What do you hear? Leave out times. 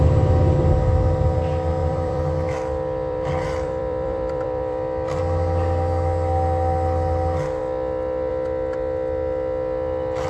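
Steady electrical hum from phone-repair bench equipment, holding several fixed tones.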